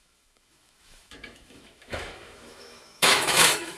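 Kitchen handling noises as a glass casserole dish is put into an electric oven: soft knocks from about a second in, then a loud, brief clatter near the end.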